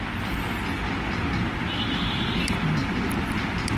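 Steady background noise with a low rumble and hiss, and two faint sharp clicks in the second half.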